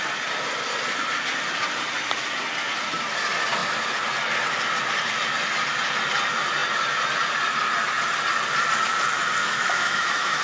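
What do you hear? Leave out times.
Model railway train running on its track: a steady whir of the locomotive motor and wheels.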